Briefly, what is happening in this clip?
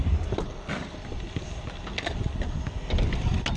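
Stunt scooter wheels rolling on skatepark concrete with a steady rumble, broken by several sharp clacks and knocks of the deck and wheels hitting the ground.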